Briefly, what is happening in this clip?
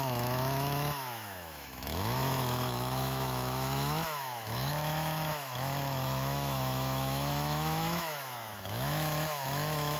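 Echo CS-4510 two-stroke chainsaw bucking a log.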